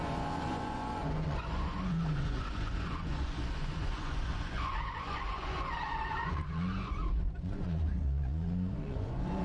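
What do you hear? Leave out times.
BMW E36 325i's 2.5-litre straight-six engine heard from inside the cabin while drifting.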